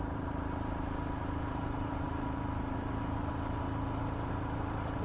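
Royal Enfield Himalayan's single-cylinder engine running at a steady speed while the motorcycle is ridden along, a constant, even engine note with road noise underneath.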